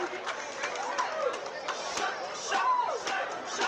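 Crowd voices and shouts, with a run of sharp slaps and knocks scattered through.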